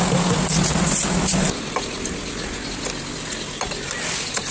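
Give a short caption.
Scattered sharp metal clinks and taps as steel parts of a homemade flat-bar and square-bar bending tool and a square steel bar are handled and fitted together, over a low background rumble.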